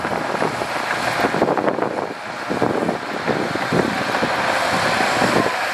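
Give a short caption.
Loaded dump truck's diesel engine running steadily as the truck moves slowly over rough ground.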